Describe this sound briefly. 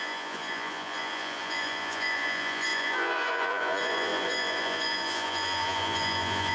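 Freight train led by Canadian Pacific and Soo Line EMD diesel locomotives approaching and passing.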